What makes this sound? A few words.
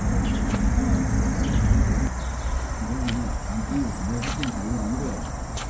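insects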